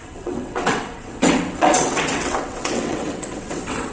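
Plastic keyboard casing being handled and fitted back together: a string of light knocks and clicks as the black bottom shell of a Yamaha PSR 730 keyboard is pressed and shifted into place.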